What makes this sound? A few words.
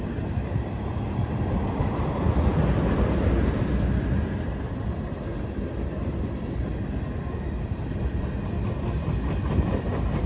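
freight train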